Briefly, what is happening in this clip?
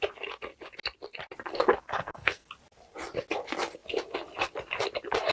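Close-miked chewing of grilled lamb skewer meat.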